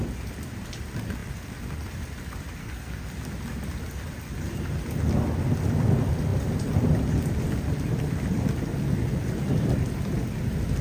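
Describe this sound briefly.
Steady rain falling.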